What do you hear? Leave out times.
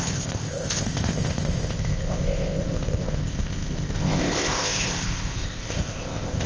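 Trials motorcycle engines ticking over with a steady low rumble. Short throttle blips rise sharply in pitch several times.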